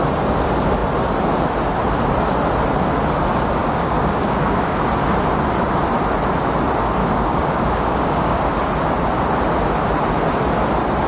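Windstorm: a loud, steady rush of wind with no distinct gusts.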